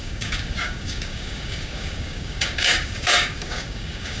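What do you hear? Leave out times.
Scattered light metallic clicks and taps from a screwdriver and the loose screws as the sheet-metal RFI shield of an Acer Revo RL80 mini PC is unscrewed and lifted off.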